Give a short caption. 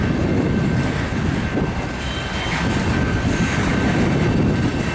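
Covered hopper cars of a mixed freight train rolling past: a steady rumble of steel wheels on rail.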